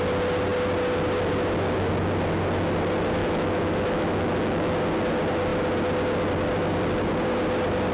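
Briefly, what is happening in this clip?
Bobcat skid steer loader's diesel engine running steadily and loud from inside the cab, with a steady high whine over it while the machine drives.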